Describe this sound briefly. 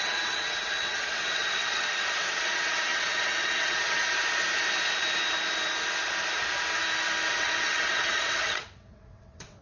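Handheld power drill spinning a foam-backed 400-grit sanding disc against a walnut bowl turning on the lathe.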